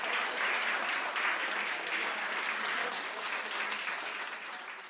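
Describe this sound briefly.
Crowd applauding with dense clapping.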